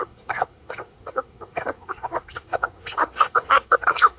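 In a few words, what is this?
chukar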